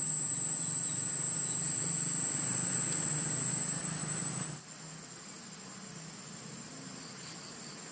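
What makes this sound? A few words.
insects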